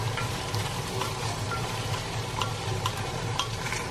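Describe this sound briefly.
Chopped onion and soaked rice sizzling in a cast-iron Staub cocotte as a wooden spatula stirs them.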